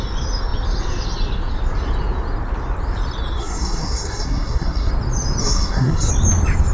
at My Garden Pond, Malvern, Worcestershire, UK - 6am. 24-3-22 Morning Sounds by the Garden Pond
The Mallard are visiting not nesting here this year. Humans pass by in cars and motorbikes and planes. An Airedale two houses away barks and the Mallard argue as usual.